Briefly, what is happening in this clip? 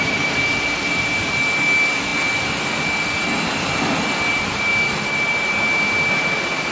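Bhagwansons CG-100 centerless grinder running.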